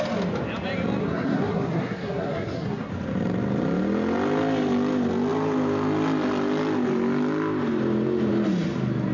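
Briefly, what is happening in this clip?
Race UTV engine revving hard on a steep hill climb, the throttle worked on and off so the pitch rises and falls again and again.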